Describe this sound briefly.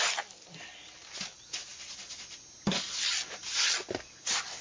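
Steel masonry trowel scraping and pressing cement patch mortar into a broken concrete porch edge against a wooden form, in a run of short, irregular scraping strokes.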